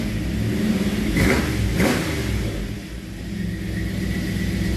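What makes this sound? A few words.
car engine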